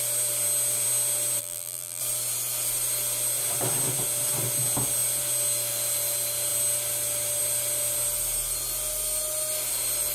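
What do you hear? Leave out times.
An electric motor runs steadily with a high whine.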